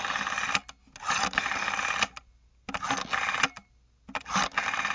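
Rasping, scratchy scraping noise in four bursts of about a second each, with short gaps between, then it stops abruptly.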